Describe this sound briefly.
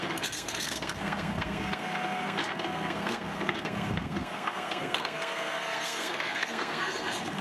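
Komatsu PC200LC excavator's six-cylinder turbo diesel engine running steadily, with a faint steady whine above it.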